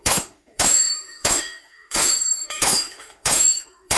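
Glock 19 9mm pistol firing a steady string of seven shots, about one every two-thirds of a second. Each shot is followed by the ring of steel targets being hit.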